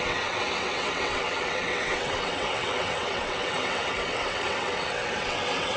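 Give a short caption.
Handheld propane torch burning with a steady hiss as its flame is passed over sugar-topped cookies, melting and browning the sugar into a brûlée crust.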